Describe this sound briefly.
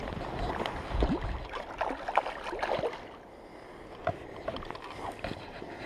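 Water splashing and sloshing as a hooked grilse, a young Atlantic salmon, thrashes in the shallows while being grabbed by hand.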